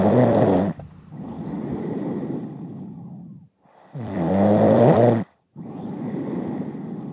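A sleeping woman snoring: two loud snores about four seconds apart, each followed by a softer, longer breath.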